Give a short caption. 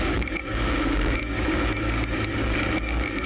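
LS V8 engine of a rock bouncer buggy running hard under throttle, its revs rising and falling as the buggy climbs, heard very loud from inside the open roll cage.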